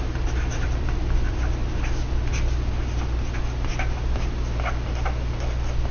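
Marker tip writing on a black board: a run of small scratches, squeaks and taps as each letter is stroked out, over a steady low hum.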